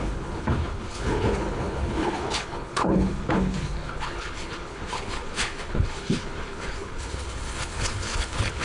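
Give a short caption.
Metal baking tray being slid out of a small countertop electric oven: scattered knocks and scrapes of the tray against the oven's rack and door.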